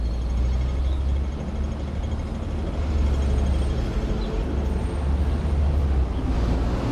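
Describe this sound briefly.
City street traffic noise.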